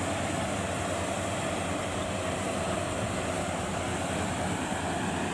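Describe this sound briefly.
World WD102 Plus rice combine harvester running under load as it cuts rice: a steady, loud drone of its diesel engine and threshing machinery, with no change in pace.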